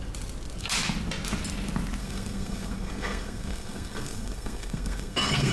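Handling at a hot electric furnace: a sharp knock about half a second in and a few light clicks, then a louder scraping thump near the end as the insulating-brick door is swung shut. A steady low hum runs underneath.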